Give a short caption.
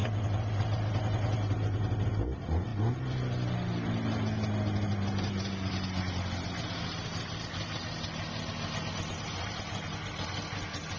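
1991 Polaris 500 liquid-cooled two-stroke twin snowmobile engine running steadily just after starting.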